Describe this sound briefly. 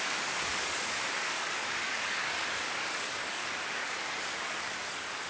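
Steady rushing noise with no distinct events, like rain or a fan.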